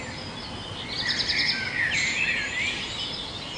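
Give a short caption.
Small songbirds singing.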